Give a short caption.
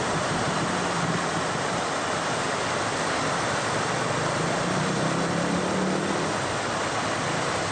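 Water rushing steadily along a narrow walled canal.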